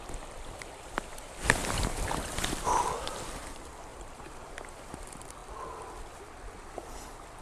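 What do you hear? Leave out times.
Water of a shallow spring creek running steadily over stones.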